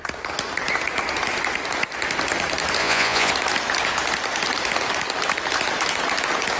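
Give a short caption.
Audience applauding after a quiet moment.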